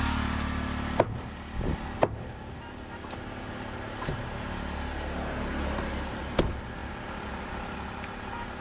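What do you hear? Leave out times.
Road traffic passing, the rumble of vehicles swelling and fading.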